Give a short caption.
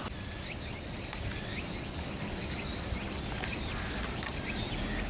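Cicada singing up close.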